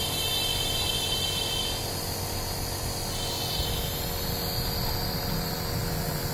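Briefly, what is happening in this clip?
Omron CompAir Eco NE-C302 compressor nebulizer running, its compressor giving a steady buzzing hum with a hiss of air through the medication cup and mask.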